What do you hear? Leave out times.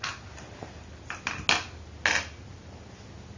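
Glass Mancala stones dropped one at a time into the pits of a wooden board: a string of about ten irregular clicks and clinks.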